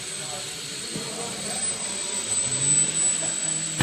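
Electric motor and propeller of a small indoor foam RC plane running in flight, with a steady high whine, inside a large sports hall, over background voices.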